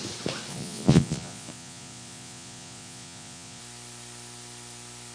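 A few brief room sounds, the loudest a short thump about a second in. Then, starting abruptly, a faint steady electrical hum: a buzz of several even tones.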